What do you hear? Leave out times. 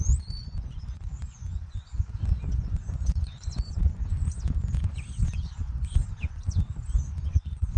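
Wind buffeting an outdoor camera microphone in gusts, an uneven low rumble, with faint short chirps of birds in the background.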